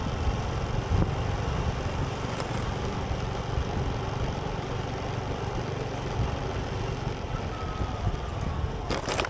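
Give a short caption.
Engine and road noise of a moving road vehicle, a steady low rumble.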